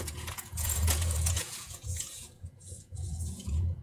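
Fabric fanny pack being handled: faint rustling with light clicks and soft thuds as its strap and fittings are pulled and tested, busier in the first half.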